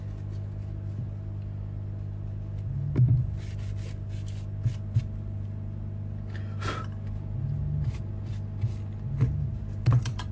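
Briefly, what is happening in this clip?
Tissue and a pointed scraper rubbing and scraping over the bare back of an iPhone X housing as it is cleaned before the new back glass is fitted, with scattered light taps and a few sharper clicks, over a steady low hum.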